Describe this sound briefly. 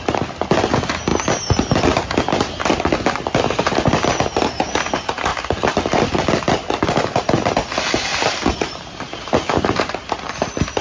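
Consumer fireworks going off without let-up: rapid strings of firecracker pops and crackles mixed with louder bangs.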